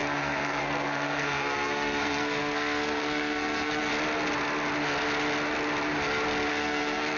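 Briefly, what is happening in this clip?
Brushless electric motor of a radio-controlled speedboat whining at a steady high pitch under hard running, with water rushing, heard loud and close through a camera mounted on board.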